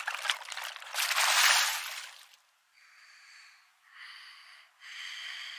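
The anime episode's soundtrack played back thin and quiet, with all the low end cut away. A rushing noise swells and then cuts off abruptly about two and a half seconds in, followed by faint, high steady tones in short patches.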